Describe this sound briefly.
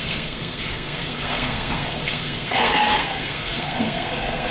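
Clear disposable plastic glove crinkling as a gloved hand works through grated cheese, in three noisy bursts.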